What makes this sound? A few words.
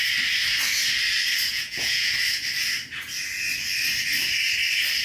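insect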